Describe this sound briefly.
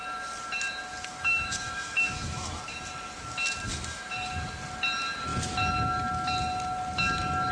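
Diesel locomotive approaching with a bell ringing in a quick, steady rhythm and a low rumble.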